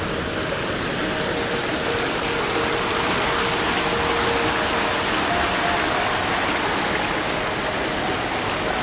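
Fast-flowing stream water rushing over rocks and around stone stepping-stones, a steady loud rush.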